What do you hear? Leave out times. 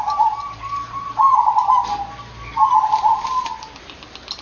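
Zebra dove (merbok) singing.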